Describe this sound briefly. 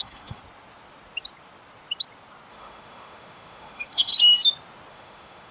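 European goldfinch singing in broken bouts of quick twittering chirps.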